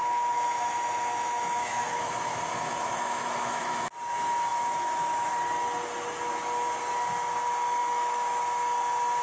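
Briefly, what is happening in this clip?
Handheld hair dryer blowing steadily, a rush of air with a steady whine from its motor.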